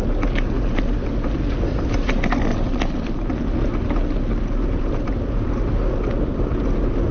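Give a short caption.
Wind rushing over the camera microphone of a riding mountain bike, with scattered short rattles and clicks as the bike rolls over the rough, cracked lane.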